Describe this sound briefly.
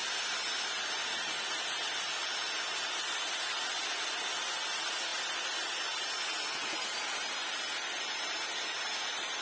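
Corded electric drill with a mixing paddle running steadily, churning a thick green soap mixture in a plastic bucket.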